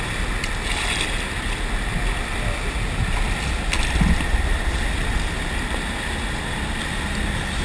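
River water rushing and slapping around an inflatable kayak as it drifts and is paddled through choppy current, with a few light splashes. A low wind rumble on the microphone sits under it.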